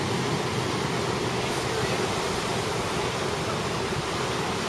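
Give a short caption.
Ocean surf breaking on the beach.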